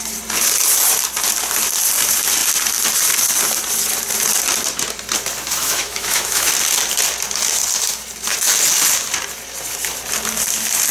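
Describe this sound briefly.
Newspaper packing crinkling and rustling as it is handled and unwrapped from around a part, swelling into louder bursts at uneven intervals.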